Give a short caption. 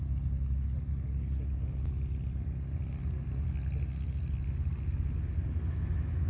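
Boeing B-17 Flying Fortress's four radial piston engines at takeoff power, a steady low drone heard at a distance as the bomber rolls and lifts off.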